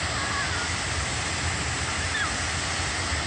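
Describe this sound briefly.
Large river fountain jets spraying high and falling back onto the water: a steady, unbroken rushing hiss of water and spray.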